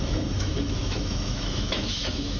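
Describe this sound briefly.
Train running on the rails, heard from inside the carriage: a steady low rumble of wheels with a few sharp clacks, as it comes into a stop.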